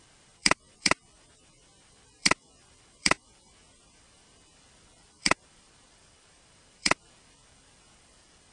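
Six sharp computer mouse clicks, the first two close together, with dead silence between them.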